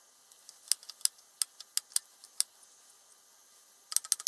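Sharp light clicks and ticks from the Smiths vertical gyro's gimbal mechanism as it is rocked back and forth by hand: a run of about seven spaced clicks, a pause, then a quick cluster near the end. The clicking comes from play in the gimbal that the owner thinks is not normal, though he is not sure.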